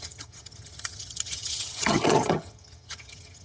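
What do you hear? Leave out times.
Crunchy bead-filled slime squeezed, folded and pressed between fingers, crackling and popping in irregular bursts as the tiny beads crush and shift.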